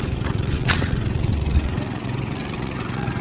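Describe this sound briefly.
Tracked hydraulic excavator's diesel engine running steadily.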